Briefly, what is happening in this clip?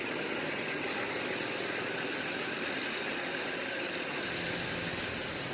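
Steady hum of vehicle engines and traffic at a bus terminal, with no single sound standing out.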